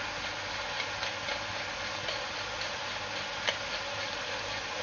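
Chopped vegetables sizzling steadily in hot olive oil in a stainless-steel stockpot, with a few faint clicks of a pepper mill grinding black pepper over them.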